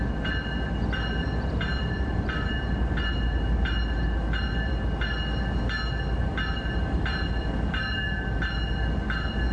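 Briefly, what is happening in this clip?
Freight train's diesel locomotive street running.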